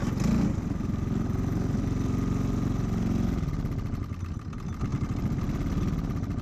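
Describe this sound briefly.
Racing go-kart engine running hard at speed, heard from the kart itself.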